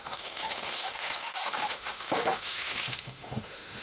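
A small metal tin being handled, with rustling, clinking and rattling, busiest in the first two seconds, a brief sharp clatter a little past the middle, then quieter.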